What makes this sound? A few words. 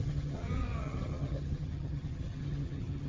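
cat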